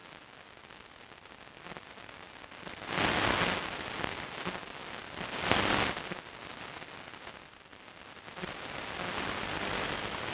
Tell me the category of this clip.
Sound effects > Objects / House appliances